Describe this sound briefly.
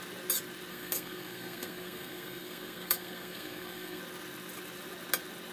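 A spoon clinking and scraping against a metal wok while stirring chicken adobo, over a steady low sizzle of the simmering sauce.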